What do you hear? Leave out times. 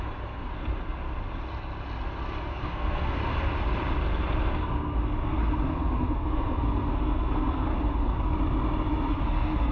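Motorcycle riding at speed: engine running with a steady low rumble and wind noise, its note rising and easing off a few times as the throttle changes.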